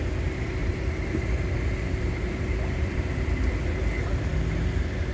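A tram rolling slowly past over snow-covered track: a steady low rumble with a faint hum.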